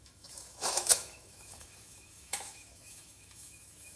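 Metal kitchen vessels knocking and clicking as they are handled: a quick cluster of sharp clicks about a second in, then a single click about two and a half seconds in.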